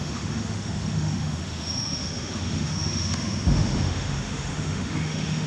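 Steady low motor rumble, with faint short high chirps over it and one dull knock about three and a half seconds in.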